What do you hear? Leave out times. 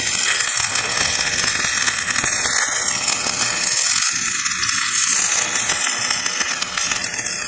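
Stick welder's arc sizzling and crackling steadily as it runs a bead, welding a half-inch steel grouser bar onto a crawler's steel track shoe.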